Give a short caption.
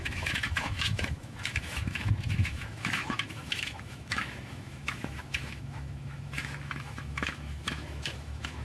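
Ice-crusted snow crunching and crackling under a dog's paws as it romps and pushes a ball about, in irregular busy spells broken by two calmer stretches.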